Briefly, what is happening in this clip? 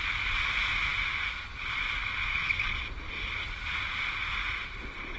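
Snow hissing and scraping under a rider sliding downhill, the noise swelling and easing over and over.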